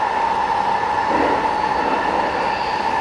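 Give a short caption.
Interior running noise of a JR East E233 series electric train under way, a steady noise bed with a constant high whine near 1 kHz, typical of its Mitsubishi IGBT VVVF inverter.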